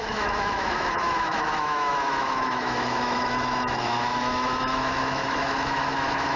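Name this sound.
kart engine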